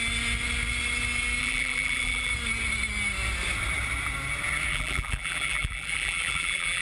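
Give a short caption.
Yamaha KT100 two-stroke single-cylinder kart engine at racing speed, heard from on board the kart. Its pitch climbs steadily along the straights and drops sharply several times as the driver lifts for corners.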